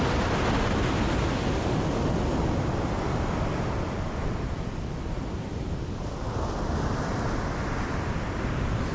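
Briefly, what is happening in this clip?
Pacific surf breaking and washing up a sandy beach, swelling and ebbing in waves.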